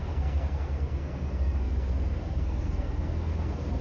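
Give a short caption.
Engine of a tourist road train running steadily as it drives through town streets, a low rumble with road noise that swells a few times.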